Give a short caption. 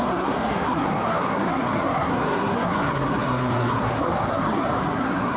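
Steady road traffic noise from passing cars.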